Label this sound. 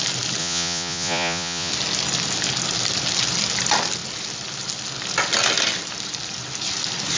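frying food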